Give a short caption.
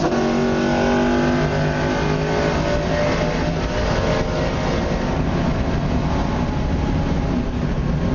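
Porsche 911 SC race car's air-cooled flat-six engine, heard from inside the cabin, running hard under full throttle.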